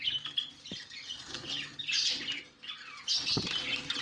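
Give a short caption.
Caged birds, Java sparrows among them, chirping and squawking, with wings flapping and rustling bumps several times as a phone is pushed in among the cage bars and into a clay-pot nest.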